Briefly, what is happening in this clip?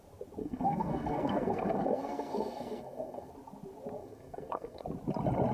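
Scuba diver breathing through a regulator underwater.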